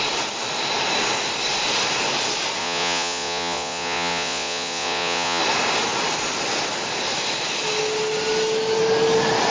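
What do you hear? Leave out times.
Jet engines of a parked F-22 Raptor running on the ground: a steady rush with a high whine.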